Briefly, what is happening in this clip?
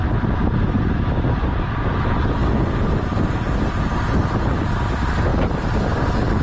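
Wind rushing over the microphone of a camera on a road bicycle ridden at racing speed, a steady loud rush with a faint steady whine underneath.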